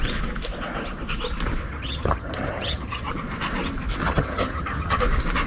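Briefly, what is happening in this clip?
A dog panting, faint.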